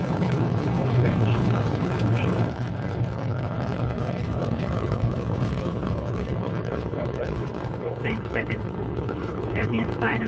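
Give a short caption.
Soyuz rocket's core stage and four strap-on booster engines firing at full thrust during the climb after liftoff.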